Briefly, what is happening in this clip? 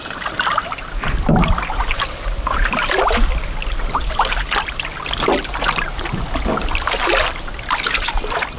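Canoe being paddled on calm water: irregular paddle strokes and splashes in the water over a low rumble.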